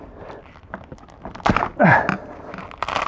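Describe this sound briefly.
Printed TPU support material being pulled and torn by hand out of a flexible TPU part: irregular crackling and tearing.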